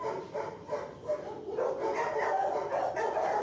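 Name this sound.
dog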